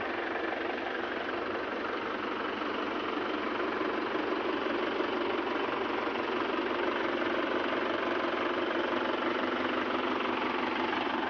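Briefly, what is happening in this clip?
Mahindra 595 DI tractor's four-cylinder diesel engine idling steadily, with a diesel knock.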